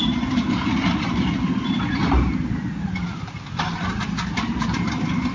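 Garbage truck working down the street: its diesel engine runs with a low rumble, and there are short high squeals and a few clanks, with the engine pitch rising and falling.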